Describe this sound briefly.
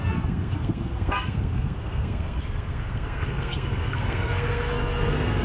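Busy street traffic with the steady rumble of motorbike, auto-rickshaw and car engines close by. There are a few short horn toots.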